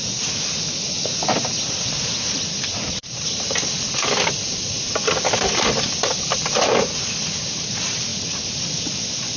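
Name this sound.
grass thatch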